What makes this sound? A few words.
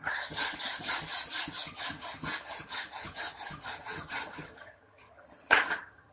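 balloon pump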